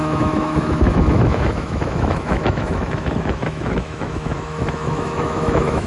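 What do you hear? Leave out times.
Motorboat running underway: a steady engine hum with water rushing past the hull and wind buffeting the microphone.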